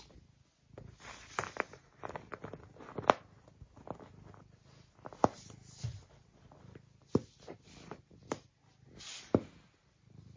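Irregular clicks, taps and rustles close to the microphone, a few of them sharp and loud, over a faint low rumble: handling and rubbing noise.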